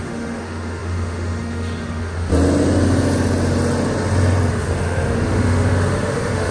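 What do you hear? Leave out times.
Large diesel engines of heavy Caterpillar wheel loaders running steadily with a deep drone.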